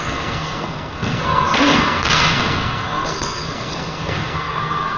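A basketball bouncing on a hardwood gym floor: a couple of hard bounces about two seconds in and a louder one near the end, over a steady low hum. Short high squeaks come in between.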